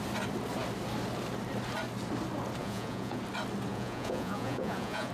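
Broad kitchen knife slicing boiled pork offal on a wooden cutting board, the blade knocking on the board at irregular strokes, over a steady market hum.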